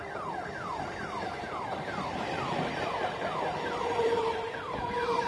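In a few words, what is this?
electric train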